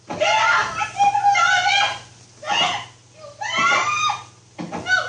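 Women crying out and shrieking during a physical fight, in about four high, wavering outbursts, over a low steady hum.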